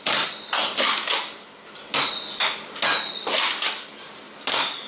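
Nerf Rough Cut 2x4 pump-action blaster firing Whistler darts in quick succession. There are about a dozen sharp plastic clacks from the pump and the shots, in three rapid bursts. Several shots are followed by a brief high whistle from the darts in flight.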